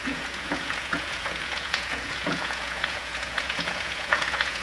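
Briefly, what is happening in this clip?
Sliced shallots, garlic and onion rings sizzling in hot oil in a frying pan, with frequent sharp pops and clicks as a spatula stirs them.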